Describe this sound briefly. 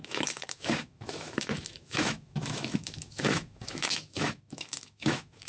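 Hands squeezing, poking and folding a sheet of glossy slime.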